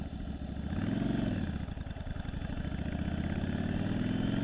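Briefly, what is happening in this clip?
1991 Yamaha Virago 750 V-twin, converted to a single carburettor and running poorly, under way on the road.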